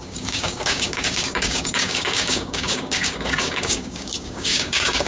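Deck of cards being shuffled and handled: a quick, irregular patter of light card clicks and flicks.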